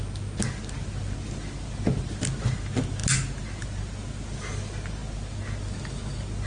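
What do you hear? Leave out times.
Turn-knob switches on vintage Edison-style lamp sockets being clicked on.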